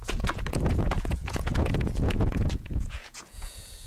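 Basketball dribbled on a concrete driveway: a run of quick bounces over a heavy low rumble, dropping off about three seconds in.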